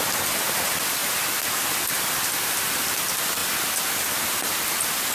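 Wood campfire under a grill crackling faintly: a soft steady hiss with two sharp pops, about one and a half seconds in and near the end, and a few lighter ticks.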